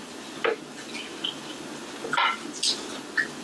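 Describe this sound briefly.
Wooden chopsticks and a wooden spoon knocking against a bowl while stirring noodles: about six separate sharp clicks, spread irregularly.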